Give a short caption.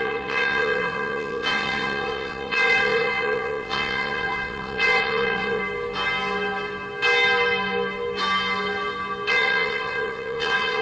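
Swinging church bells pealing.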